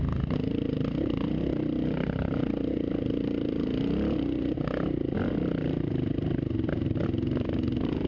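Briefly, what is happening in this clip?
Kawasaki KLX dirt bike's single-cylinder four-stroke engine under way on a trail ride, its note rising and falling as the throttle opens and closes, with a couple of brief dips.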